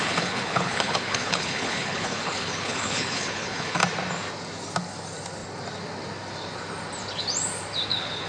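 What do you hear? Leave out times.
Diesel-hauled charter train moving away, its running noise fading.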